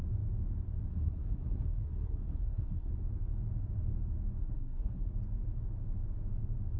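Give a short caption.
Steady low rumble of an Audi Q7 being driven, road and engine noise heard from inside the cabin, with a few faint clicks.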